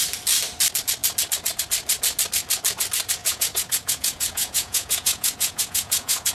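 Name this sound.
ratchet wrench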